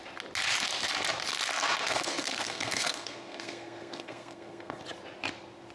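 A shiny foil trading-card pack being torn open and crinkled in the hands: a dense crackling that stops suddenly about three seconds in. After it come a few faint clicks as the cards are handled.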